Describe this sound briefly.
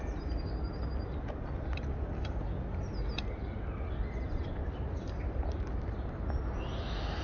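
Outdoor ambience: a steady low rumble with a few faint, short bird chirps and light clicks.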